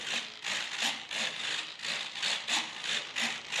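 Small metal-gear RC servos driving the plane's ailerons back and forth, a rhythmic rasping buzz about three times a second.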